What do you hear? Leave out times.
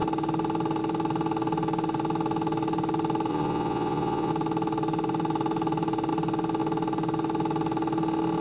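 A steady hum of several held tones sounding together, unchanging in pitch and level.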